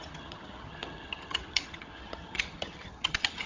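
Irregular light clicks and taps of handlebar parts being handled and fitted, a few at first and then a quick cluster near the end.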